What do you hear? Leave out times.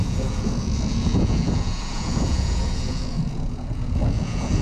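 Steady rumble and hiss of a Stabicraft boat at sea, heard from inside its cabin.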